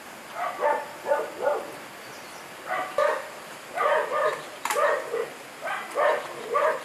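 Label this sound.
dog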